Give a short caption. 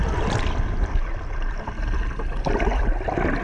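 Water heard from underwater: a muffled, continuous rush and gurgle of water streaming past, over a strong low rumble.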